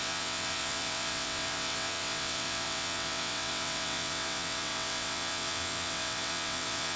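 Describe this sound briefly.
Ultrasonic cleaning tank in operation, with water circulating in through a hose: a steady hiss of churning water and cavitation with a steady mid-pitched tone through it, as a sheet of aluminium foil in the bath is broken up by the ultrasound.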